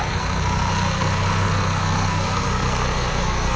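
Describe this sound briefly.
Scania tour coach's diesel engine running steadily at low revs as the bus is manoeuvred slowly into position.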